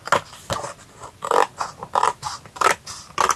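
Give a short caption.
Scissors snipping through thick, double-layered cardstock to trim the excess from a card's edge.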